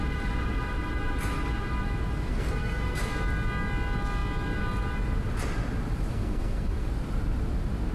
Brussels, Rue Capouillet, résidence Cassiopée
Saint-Gilles, Belgium, 26 September 2011